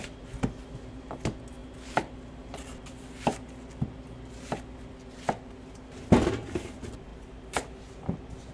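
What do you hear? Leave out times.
Chef's knife chopping onion and carrots on a plastic cutting board: irregular sharp knocks of the blade striking the board. A steady low hum runs underneath.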